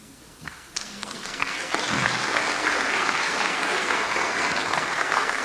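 Audience applause that starts a little over half a second in, builds quickly into steady clapping and begins to fade near the end.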